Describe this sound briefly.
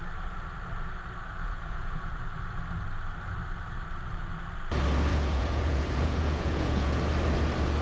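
A 4WD's engine running steadily as it drives through a flooded track.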